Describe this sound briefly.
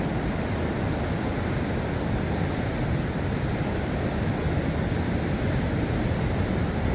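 Ocean surf washing steadily against a rocky coast, mixed with wind.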